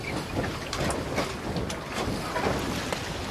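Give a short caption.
Ship-at-sea ambience: steady wind and water noise with irregular creaks and knocks.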